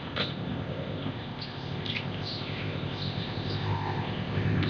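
Papaya leaves and chopped ingredients sizzling in a wok while a metal spatula stirs them, with a few short scrapes of the spatula against the pan.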